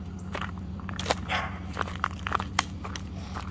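Footsteps crunching irregularly over dry leaves and gravel, over the steady low hum of a Ford Ranger pickup idling.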